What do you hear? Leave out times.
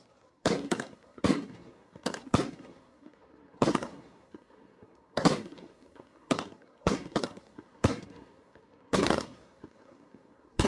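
Dakota Largemouth 200-gram consumer firework cake firing.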